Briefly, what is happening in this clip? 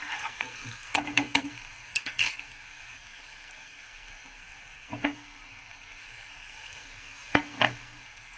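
Ground ginger and black pepper frying in ghee in a steel saucepan: a steady sizzle.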